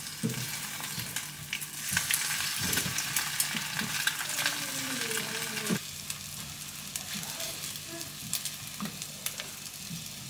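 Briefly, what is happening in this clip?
Eggs sizzling in a nonstick frying pan while a spatula stirs and scrapes them, with many small clicks of the spatula against the pan.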